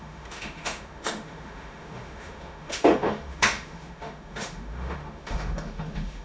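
Close-up eating sounds of rice eaten by hand: a string of short, sharp mouth smacks and clicks, the two loudest about two and a half seconds in, with a soft low thudding near the end.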